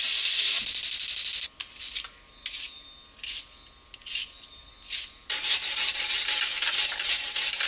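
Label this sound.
kitchen sounds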